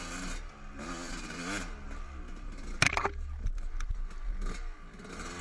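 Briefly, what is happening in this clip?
Dirt bike engine revving up and down as the bike is ridden over a bumpy dirt trail, with wind buffeting the helmet-mounted microphone.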